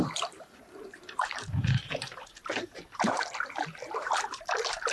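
Water splashing and sloshing in irregular bursts as a hooked carp thrashes at the surface close in.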